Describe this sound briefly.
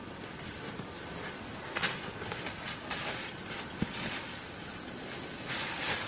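Insects trilling on one high pitch, coming and going, with irregular close rustling and light clicks throughout.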